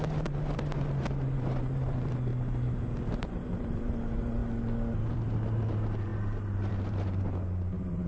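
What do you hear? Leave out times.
Triumph Street Triple 765 RS's three-cylinder engine running under way. Its note holds fairly steady.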